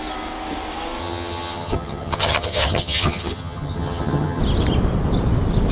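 A Honda Civic's driver door is unlatched and pushed open from inside, with a quick cluster of clicks and rattles. Then a steady low rush of open air comes in once the door stands open.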